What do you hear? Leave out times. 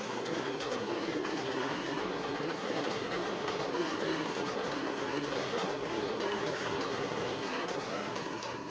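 New York City subway train running through an elevated station without stopping.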